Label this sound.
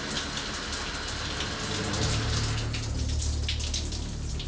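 shower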